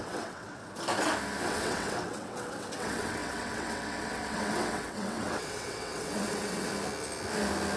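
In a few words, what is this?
sewing machine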